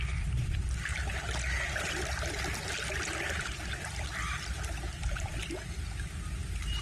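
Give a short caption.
Fast river water rushing and rippling.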